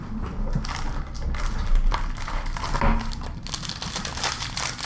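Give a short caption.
Card pack wrapper crinkling and tearing as a pack of hockey cards is ripped open, with a few sharp clicks.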